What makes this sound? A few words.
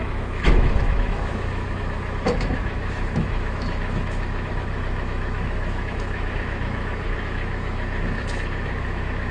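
boat engine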